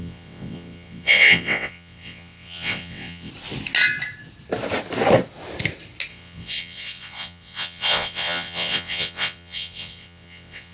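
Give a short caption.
Funko Soda packaging being handled: a few sharp clinks from the can and its metal lid, one with a brief metallic ring, and light rustling.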